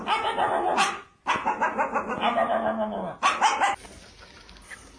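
Small shaggy dog barking and whining in a run of loud, pitched, wavering calls, with a short break about a second in, cutting off about four seconds in.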